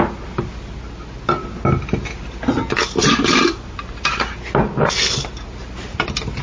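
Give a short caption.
Kitchen handling sounds of coffee-making: clicks and knocks as a wooden Caferia hand coffee grinder is handled and coffee beans are scooped from a glass jar.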